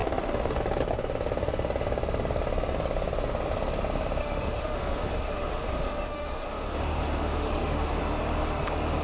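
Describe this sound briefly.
Motorcycle engine running as the bike rides a rough, dusty road.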